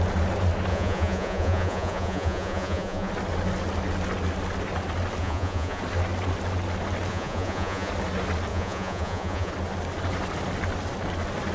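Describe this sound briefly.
Ambient soundtrack of a 3D virtual desert artwork played over screen share: a steady low hum under an even rushing noise, running on without a break.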